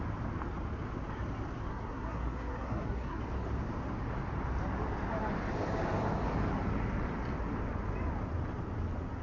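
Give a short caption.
City street traffic.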